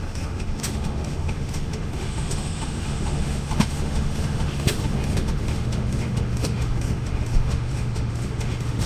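Antique stationary gas engines running: a steady low engine drone with irregular sharp pops and clicks from hit-and-miss flywheel engines firing.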